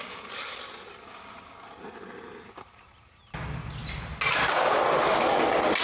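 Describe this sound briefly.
Skateboard wheels rolling on rough asphalt.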